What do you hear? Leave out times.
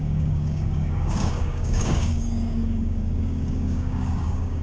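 Bus interior on the move: the engine drone and a steady low hum.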